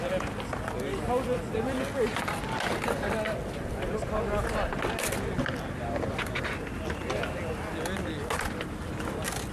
Rose Walk, The Level, Brighton, Vereinigtes Königreich - Brighton - the Level - Skater Park
In Brighton at the Level - a public skater park - the sounds of skating
soundmap international:
social ambiences, topographic field recordings
18 March, 12:45